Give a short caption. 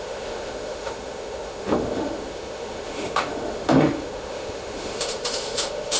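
Small enameling kiln (Paragon SC-3) being opened and shut while a steel mesh trivet carrying a copper piece is handled with a firing fork: faint clicks and a scrape of metal on the kiln.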